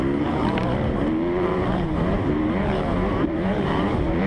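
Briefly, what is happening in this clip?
Motocross bike engine at race pace, its pitch repeatedly climbing and dropping as the rider opens and closes the throttle and shifts through the gears.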